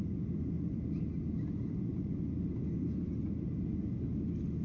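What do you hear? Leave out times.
Steady low roar of a jet airliner's cabin in flight, engine and airflow noise heard from a window seat.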